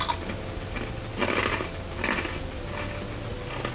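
A crunchy Nongshim honey-and-apple puffed twist snack being bitten and chewed: a few short, sharp crunches, the loudest about two seconds in.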